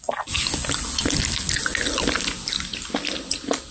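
Close-miked biting and chewing of an Okdongja ice cream bar, a vanilla bar in a white milk coating over a dark chocolate shell: a dense run of wet crackles and crunches with mouth sounds. It starts about half a second in and is loudest in the middle.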